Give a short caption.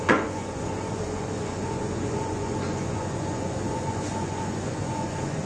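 A butcher's cleaver chopping meat on a block.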